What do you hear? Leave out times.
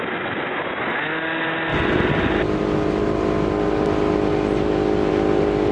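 Steady motor drone at a constant pitch from the Hobbyking Bixler RC plane's electric motor and pusher propeller, mixed with the ski boat's engine.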